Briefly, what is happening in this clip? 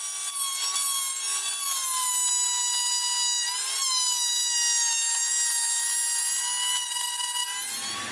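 Woodworking tool noise in stages.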